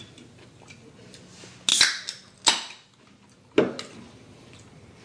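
Aluminium soda can being opened: the pull-tab cracks with a short fizz of escaping gas, a second sharp crack follows under a second later, and a single knock comes about three and a half seconds in.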